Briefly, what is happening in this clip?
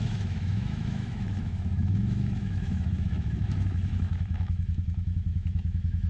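ATV engine running as it drives across lake ice.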